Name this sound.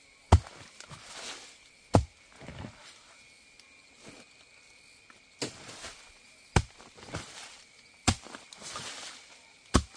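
chopping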